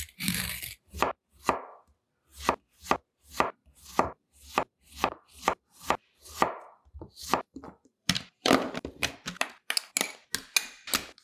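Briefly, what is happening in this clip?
A kitchen knife chopping vegetables on a wooden cutting board: runs of quick knocks with short pauses between them, mixed with the scraping of a vegetable peeler on a daikon radish.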